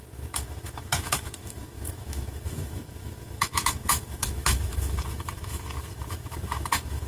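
Scattered sharp clicks and taps of a small screwdriver working the screws in the plastic base of a Dell Inspiron 14z laptop, with a cluster of louder clicks about three and a half to four and a half seconds in.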